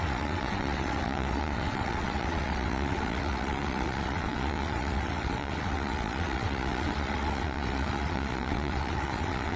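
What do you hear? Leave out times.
Flash-flood torrent of muddy water and debris rushing down a mountain stream channel: a loud, unbroken rushing noise with a strong low rumble.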